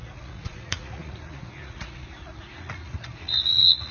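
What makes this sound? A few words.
ambience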